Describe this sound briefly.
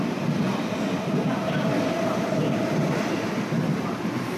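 MTR SP1900 electric multiple unit running through a station at speed without stopping: a steady rush of wheels on rail as the cars pass close by.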